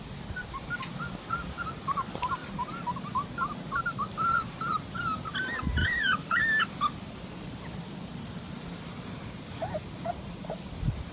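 Chesapeake Bay Retriever puppies whimpering: a string of short, high-pitched whines, loudest about five and a half to six and a half seconds in, then falling away and starting again near the end.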